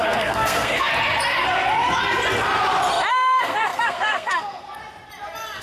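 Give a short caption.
Basketball game sounds in a large gymnasium: a ball bouncing on the hardwood court amid the voices of players and spectators, echoing in the hall.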